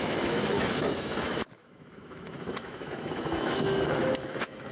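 Train and platform noise that cuts off suddenly about one and a half seconds in, then quieter sounds with a few sharp clicks and a short whir as the Pendolino ED250's sliding passenger door opens.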